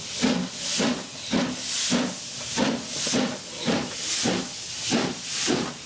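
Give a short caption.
Saddle-tank steam locomotive hauling a train of goods wagons.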